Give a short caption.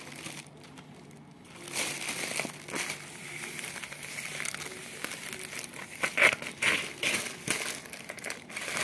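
Thin plastic shipping pouch crinkling and crackling as it is cut open with scissors and handled.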